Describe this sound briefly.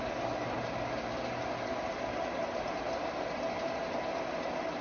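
SL-370 log debarker running with a steady mechanical hum.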